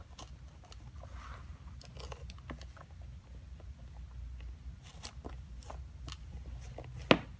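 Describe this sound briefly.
Hands tucking and adjusting the laces of leather Air Jordan 5 sneakers: scattered small clicks, crinkles and rubbing of lace on leather.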